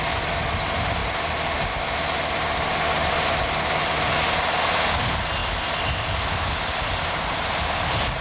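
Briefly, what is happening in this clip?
Heavy diesel engines of earthmoving machines running, including a Volvo BM A25B articulated dump truck driving past loaded with earth. A steady engine drone over a strong, uneven rumble.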